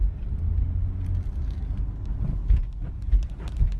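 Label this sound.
car interior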